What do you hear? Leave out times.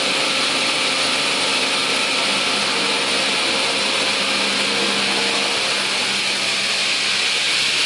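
Raimann KR 310E track-feed multi-rip saw running without timber: a steady whirr and hiss from its motor and spinning saw blades.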